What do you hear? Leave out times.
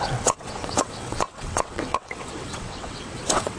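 Large knife chopping jackfruit on a round wooden chopping board.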